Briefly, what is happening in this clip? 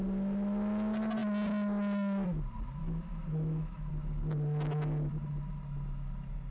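Kawasaki Ninja 1000's inline-four engine running through a Vanessa & Hyman aftermarket exhaust under way, recorded very loud and distorted in the low end by a Yi action camera whose microphone was loose in its housing.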